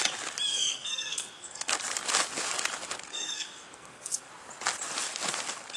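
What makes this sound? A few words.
plastic bag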